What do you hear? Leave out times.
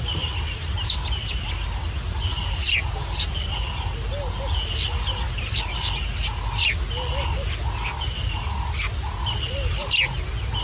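Night bush ambience.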